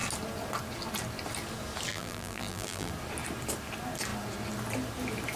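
A person chewing a mouthful of sandwich, with faint, irregular mouth clicks; one click about four seconds in is a little louder.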